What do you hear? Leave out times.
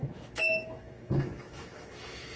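MPress 15x15 clamshell heat press being opened: a sharp metallic clack with a brief ring as the handle releases.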